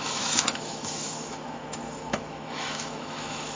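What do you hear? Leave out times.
Rotary cutter rolling through folded pattern paper on a cutting mat in a series of short scratchy cuts, the paper crinkling as it is turned and handled.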